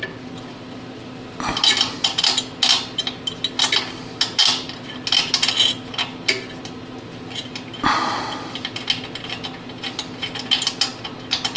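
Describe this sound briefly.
Irregular small metallic clicks and clinks from handling a new carburetor and its paper gasket while fitting them onto the engine's intake mounting studs, over a steady low hum.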